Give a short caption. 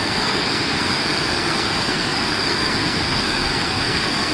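Mountain creek cascading over boulders: a steady rush of falling water.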